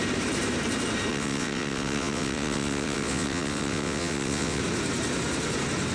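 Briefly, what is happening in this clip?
Tractors and a trailed forage harvester running steadily under load. The harvester picks up wilted grass from the swath, chops it and blows it into the silage trailer running alongside. The engine hum sits low under a steady rushing of the cutting and blowing.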